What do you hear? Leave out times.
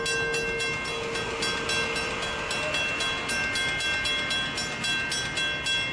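Passenger train running past close by.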